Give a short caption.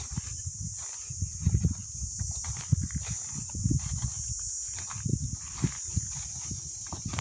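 Young Hissar ewe lambs bleating.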